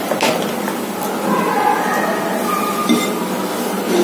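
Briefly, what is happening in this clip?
A few light clinks of a glass bowl and dishes while pomegranate seeds are sprinkled on by hand.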